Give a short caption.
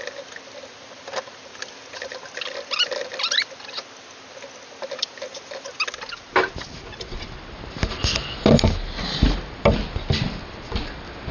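Cabinet doors and painting gear being handled: scattered light clicks, taps and scrapes.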